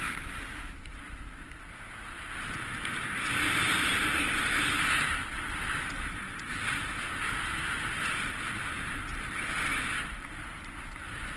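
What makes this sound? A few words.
snowboard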